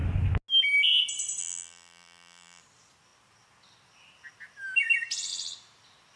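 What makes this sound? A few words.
bird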